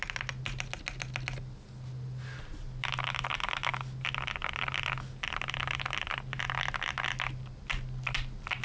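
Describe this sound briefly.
Typing on a QK75 mechanical keyboard with lubed and filmed Gateron Oil King linear switches, a POM plate and TMT Taho PBT keycaps.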